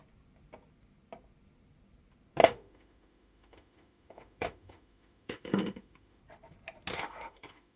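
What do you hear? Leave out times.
Scattered clicks, knocks and clatters of a video recorder's plastic chassis, metal deck and circuit board being handled as the board's standoffs are squeezed and the tape deck is unclipped and lifted off.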